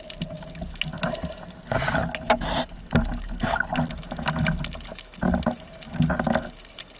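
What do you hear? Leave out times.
Underwater sound of a band-powered speargun being fired.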